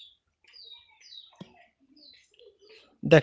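A small bird chirping faintly in the background: short notes sliding downward, in quick runs of two or three, several times.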